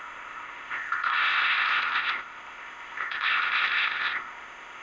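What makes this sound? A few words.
welder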